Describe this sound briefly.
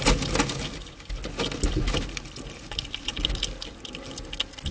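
European hedgehog chewing a snail: a dense run of small, crisp crunching clicks and wet smacks as it bites through the shell and flesh.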